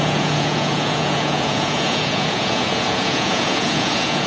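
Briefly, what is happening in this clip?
Boeing 737 airliner's jet engines running at idle, a steady rushing noise.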